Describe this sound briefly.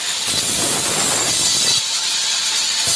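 Sawmill band saw running with a steady high hiss, its blade cutting through mahogany.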